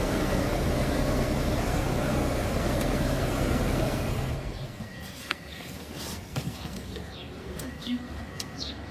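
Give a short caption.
Dodge Charger's 5.7 Hemi V8 idling with a misfire from a failed cylinder-2 lifter, heard inside the cabin.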